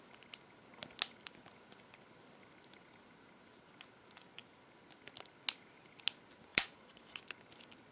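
Plastic clips of an LG Optimus L70's back housing clicking and snapping into place as it is pressed together around the edges. Scattered sharp clicks, a few of them louder than the rest.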